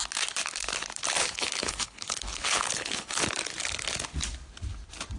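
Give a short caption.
A trading-card pack wrapper being torn open and crinkled in the hands.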